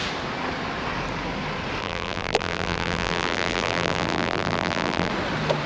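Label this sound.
truck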